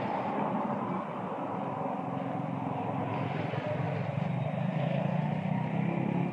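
Steady rumble of a motor vehicle engine, growing louder about four and a half to five and a half seconds in.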